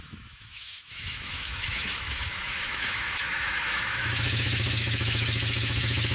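Hissing, rustling outdoor noise, with a car engine running steadily from about three and a half seconds in, a low even hum.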